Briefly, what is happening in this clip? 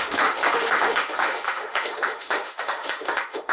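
Audience applauding.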